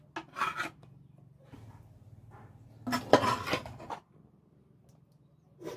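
Sounds of eating rice by hand from a plate: a few short bursts of scraping and clinking, the loudest lasting about a second a little past the middle.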